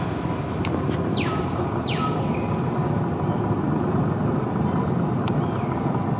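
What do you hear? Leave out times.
Outdoor ambience: a steady low rumble.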